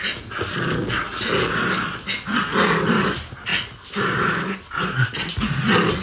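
Two small dogs play-fighting, growling at each other in a quick run of short, rough growls.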